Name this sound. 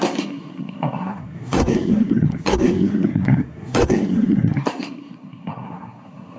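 firecracker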